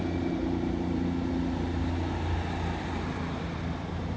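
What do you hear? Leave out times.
A diesel passenger train drawing near along the platform, its engine note growing louder, with a high whine rising in pitch as it approaches.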